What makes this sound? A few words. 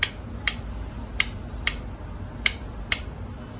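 transmitter switch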